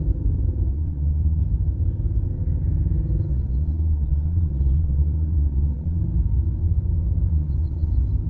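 Steady low rumble of a freight train's diesel locomotives and cars running along the track, even throughout.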